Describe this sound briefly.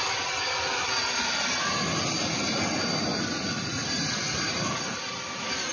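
Handheld leaf blower running steadily, a rush of air with a steady motor hum, blowing debris off the garden railroad track.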